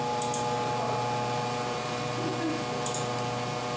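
Computer mouse clicking twice, about half a second in and again around three seconds in, over a steady electrical hum with several fixed tones.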